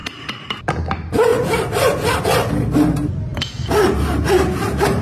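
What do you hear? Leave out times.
Hand tools working hardwood: rapid strokes of chisels and carving tools scraping and shaving wood, in several short cut-together stretches.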